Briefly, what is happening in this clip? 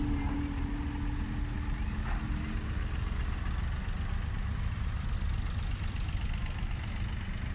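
Tractor engines running as tractors pull past one after another, a steady low rumble.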